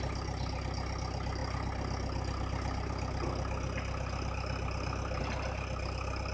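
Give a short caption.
Mahindra 475 DI tractor's diesel engine running steadily, driving the hydraulic lift that tips a trailer loaded with broken bricks.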